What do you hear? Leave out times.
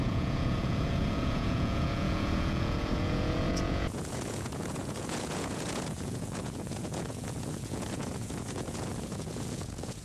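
Husqvarna 701 Supermoto's single-cylinder engine pulling and rising steadily in pitch as the bike accelerates, with heavy wind noise on the microphone.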